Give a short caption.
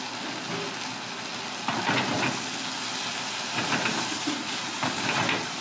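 Fish and vegetables sizzling in sauce in a hot cast-iron wok over a gas flame.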